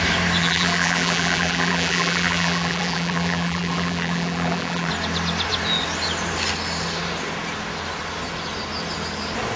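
A steady low engine hum, fading away over the last few seconds, under outdoor background noise, with small birds chirping a few short trills.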